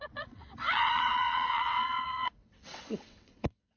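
A dog's long, high-pitched howl, held steady for nearly two seconds after a few short yips, then cut off suddenly.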